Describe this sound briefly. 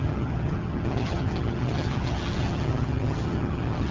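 Plastic bubble-wrap bags crinkling and rustling in brief, irregular crackles as model horses are unwrapped from them, over a steady low hum.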